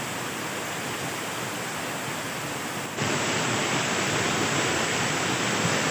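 Waterfall rushing: water pouring down a rock face and splashing, a steady roar that steps up louder about three seconds in.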